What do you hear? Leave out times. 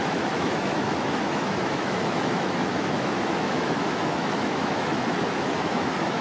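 Steady rush of a shallow mountain stream tumbling over rocks and boulders, an even, unbroken white-water noise.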